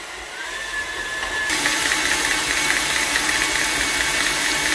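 KitchenAid Artisan stand mixer running with its wire whisk, beating softened butter in a stainless steel bowl to cream it until it turns lighter. The motor whine rises in pitch as it speeds up, then just under two seconds in it gets suddenly louder and settles into a steady whir.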